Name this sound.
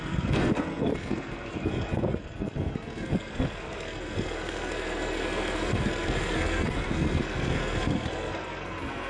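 backhoe engine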